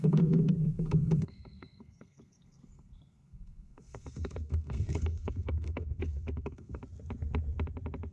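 Fishing reel being cranked while fighting a hooked bass from a kayak: runs of quick clicks, with a quiet pause of a couple of seconds in between.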